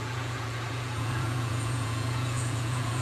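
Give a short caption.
Steady low hum of room background noise.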